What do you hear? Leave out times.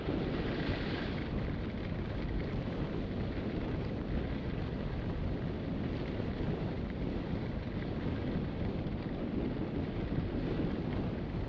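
Wind buffeting a helmet-mounted camera's microphone while skiing downhill, a steady low rumble. Over it comes a recurring hiss of skis scraping across groomed snow on the turns.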